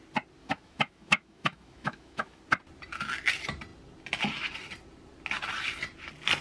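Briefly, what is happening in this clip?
Kitchen knife chopping vegetables (eggplant, green onion and onion) on a wooden cutting board.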